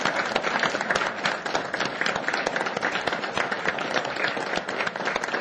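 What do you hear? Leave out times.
A roomful of people applauding.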